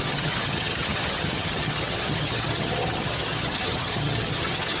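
Shallots and sliced mushrooms sizzling steadily in butter in a nonstick frying pan over high heat.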